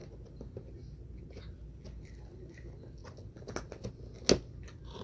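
Scissors snipping open and shut in the air: a series of light clicks, with one sharper snip about four and a half seconds in.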